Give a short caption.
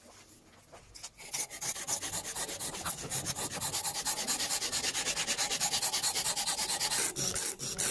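Sanding strip pulled back and forth around a wooden screwdriver handle clamped in a vise, shoeshine fashion, making a rhythmic rasping rub in quick, even strokes.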